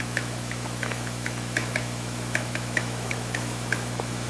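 Pen tip writing on a lined paper pad: a string of small, irregular ticks and taps as the strokes of handwritten Korean letters are put down, over a faint steady electrical hum.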